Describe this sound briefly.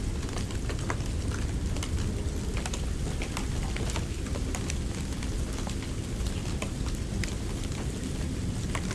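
Snow crunching and crackling: a continuous fine crackle with many scattered sharper clicks over a low rumble.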